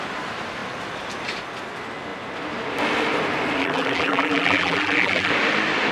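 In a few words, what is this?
road traffic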